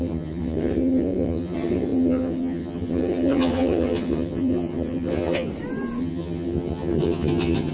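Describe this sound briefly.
Sialkoti pigeons cooing continuously in a loft, several birds' low, wavering coos overlapping.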